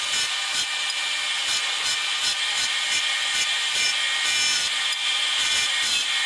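Delta bench grinder running, its wire wheel brushing a socket-head screw held against it by hand to clean the threads: a steady, loud scratching hiss over the grinder motor's steady hum.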